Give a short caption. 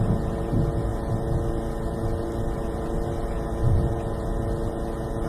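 Steady electrical hum from the church sound system, several even tones held throughout, over low room rumble with a few faint soft thumps.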